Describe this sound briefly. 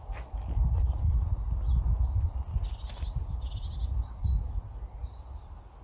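Outdoor birdsong: short, high chirping phrases repeated throughout.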